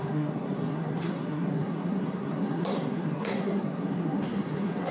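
Room noise with a steady low hum and a few short sharp clicks or knocks. The two loudest clicks come close together about three seconds in, with fainter ones about a second in and near the end.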